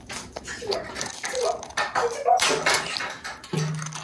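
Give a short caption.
An African grey parrot cracking pine nut shells with its beak: irregular sharp cracks and crunches.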